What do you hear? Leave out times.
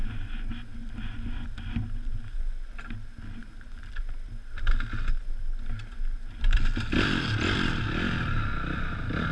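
Honda CRF250X dirt bike's single-cylinder four-stroke engine running while the bike rides through a river.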